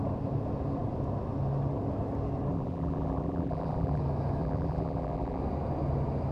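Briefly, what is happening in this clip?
Steady low motor hum.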